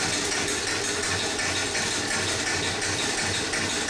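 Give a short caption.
Belt-driven stone flour mill running, its millstones grinding corn into flour with a steady mechanical rattle on a fast, even beat.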